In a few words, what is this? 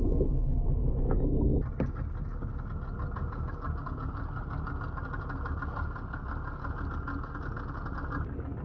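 outboard motor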